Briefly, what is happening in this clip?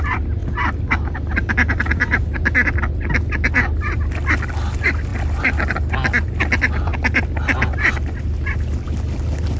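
A flock of ducks and geese calling.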